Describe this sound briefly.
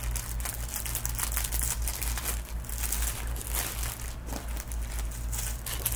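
Plastic packaging crinkling in irregular bursts as it is handled and rummaged through.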